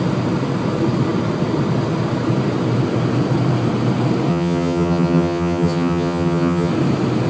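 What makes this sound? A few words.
car interior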